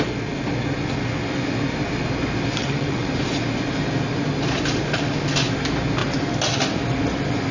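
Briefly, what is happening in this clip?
Steady hum of a convenience store's background noise, with a few sharp clicks and light handling noise from a paper receipt and bag at the checkout counter.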